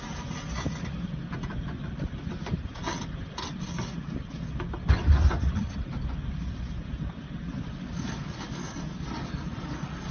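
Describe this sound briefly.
Heavy truck's diesel engine running steadily while winching a 400-barrel tank onto its deck.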